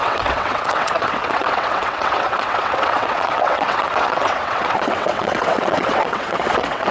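Steady rain pattering, an even hiss dotted with many sharp drop ticks.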